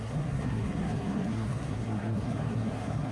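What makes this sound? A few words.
snowmobile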